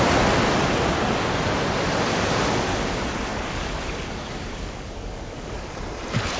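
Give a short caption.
Ocean surf washing onto a sandy beach, swelling and fading in long surges.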